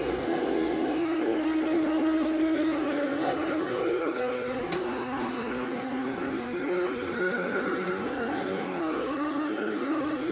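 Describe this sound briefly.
Small air pump in the control unit of a pneumatic hand-rehabilitation glove, running with a steady hum as it inflates the finger bellows to close the hand into a fist.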